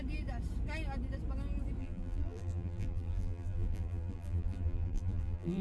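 Steady low rumble of a car heard from inside the cabin, with brief snatches of voices and small scattered clicks over it.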